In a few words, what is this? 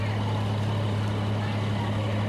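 fire engine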